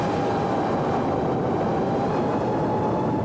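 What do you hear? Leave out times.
Small FPV drone's brushless motors whining at a steady high pitch, recorded by the camera on board.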